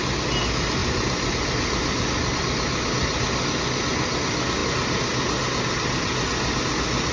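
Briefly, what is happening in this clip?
Truck engine running steadily at idle, driving the hydraulics of the truck-mounted crane while it lifts a load.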